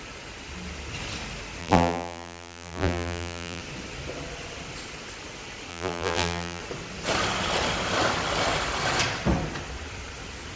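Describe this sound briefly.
Automated robot box-packing line running: a steady machine hum broken by several sharp clunks.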